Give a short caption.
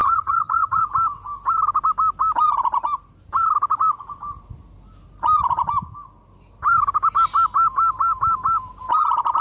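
Zebra dove (perkutut) cooing.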